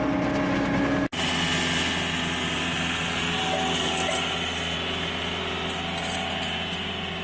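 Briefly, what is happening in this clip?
Tracked skid-steer loader's engine running steadily while it powers an auger attachment drilling a pier hole.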